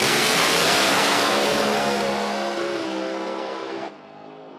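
Drag race cars accelerating hard down the strip at full throttle, a loud engine noise that drops sharply and turns duller about four seconds in.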